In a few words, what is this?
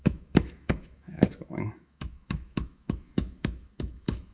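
tapping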